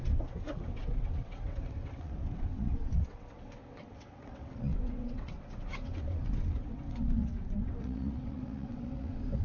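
Komatsu 931.1 forest harvester heard from inside its cab: the engine and hydraulics are working the crane and harvester head as the head grips a tree, with a low rumble and scattered clicks and knocks. The machine goes quieter for a moment about three seconds in. A steady hydraulic hum comes in during the second half and dips in pitch twice.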